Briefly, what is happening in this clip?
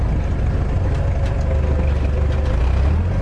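Ford M151A1 MUTT's four-cylinder engine running while the jeep is driven, heard from the driver's seat, its note rising and falling as the speed changes, with scattered clicks and knocks.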